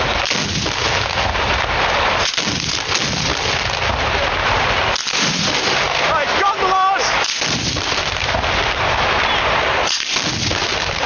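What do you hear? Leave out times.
Ground-level fireworks battery (batteria alla bolognese) going off: a continuous dense rattle of firecracker explosions.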